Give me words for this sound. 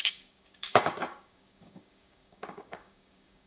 Sound effects > Objects / House appliances
3 shot glasses set down. 3 shots poured from a bottle with spout. Bottle set down.